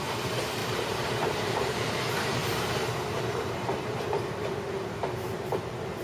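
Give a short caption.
Chichibu Railway 5000 series electric train pulling into a station. Its running tone drops in pitch as it slows, and the wheels click over rail joints in runs of sharp clacks.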